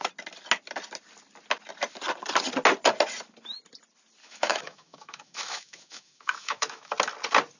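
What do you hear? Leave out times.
Unboxing handling sounds: a run of rustles, clicks and knocks from a cardboard box and a plastic tool case, a louder rustling burst, and a single thump.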